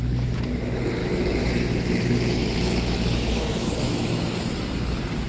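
A vehicle's engine running, its sound swelling over a few seconds and easing off again, over a steady low hum.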